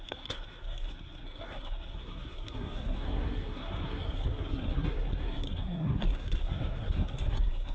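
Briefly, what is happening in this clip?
Mountain bike riding fast down a dirt trail: wind buffeting the microphone and tyres rumbling over dirt and stones, with rattling knocks from the bike over bumps.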